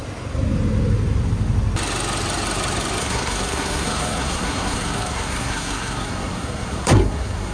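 Toyota GR86's 2.4-litre flat-four boxer engine running, with a short louder low rumble about half a second in, then idling steadily. A single sharp knock comes near the end.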